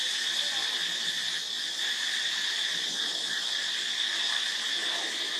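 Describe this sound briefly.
Steady chorus of insects: a continuous high buzz at two pitches.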